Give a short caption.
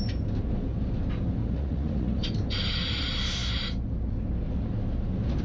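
GE diesel-electric switch engine heard from inside its cab while running: a loud, steady low rumble.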